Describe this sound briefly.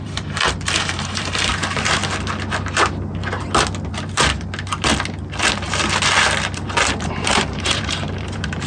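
Black plastic wrapping being torn and pulled off a cardboard box by hand: an irregular run of sharp crackles and snaps.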